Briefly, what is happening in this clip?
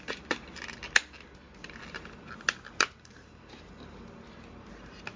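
Handling noise: several sharp clicks and taps of small hard objects.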